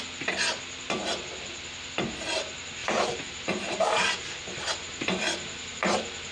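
Steel spatula stirring and scraping a bubbling paste of roasted gram flour (besan), cumin and red chilli powder around a kadai, about a dozen quick scraping strokes over a light sizzle of the oil.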